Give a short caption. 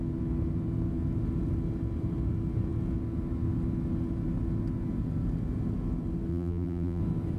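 Boeing 737-700's CFM56-7B turbofan engines at takeoff thrust, heard from inside the cabin: a loud, steady drone over a low rumble as the jet accelerates down the runway.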